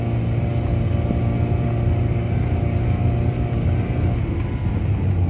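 Car driving at low speed, heard from inside the cabin: a steady low hum of engine and tyres on the road.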